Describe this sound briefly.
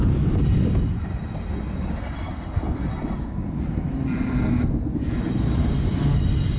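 Norfolk & Western 611, a streamlined J-class 4-8-4 steam locomotive, passing at close range: a loud, steady rumble of wheels and running gear with rapid clicks and thin high squeals.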